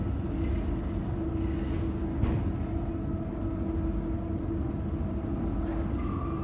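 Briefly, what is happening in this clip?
Heavy diesel machinery running steadily: a low rumble with a constant hum.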